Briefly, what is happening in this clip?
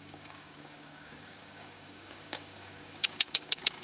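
Horse cantering close by on the sand arena.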